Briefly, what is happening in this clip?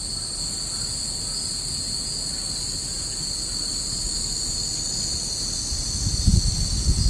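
Cicadas droning in a dense, steady, high-pitched chorus.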